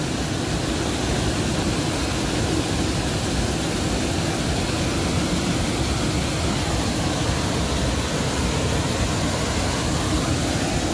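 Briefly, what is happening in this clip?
White water of a wide, stepped waterfall pouring over rock ledges: a steady, loud rush with no let-up.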